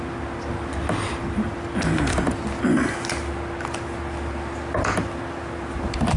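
A few scattered clicks and knocks of pens being handled on a desk while a failing ballpoint is swapped for a backup pen, over a steady faint hum.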